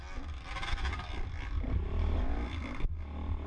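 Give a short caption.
Dirt bike engine revving up and down through the gears as it is ridden over a rough trail, with a heavy low rumble of wind on the microphone and knocks from bumps.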